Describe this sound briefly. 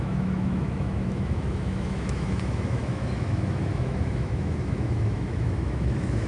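Steady low outdoor rumble with no speech.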